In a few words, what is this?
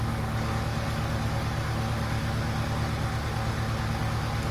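hum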